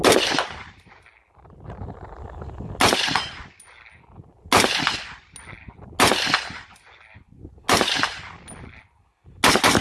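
Gunshots fired one at a time at a steady pace, roughly every second and a half, each followed by a short echoing tail. There is a quick pair of shots at the start and a quick string of three near the end.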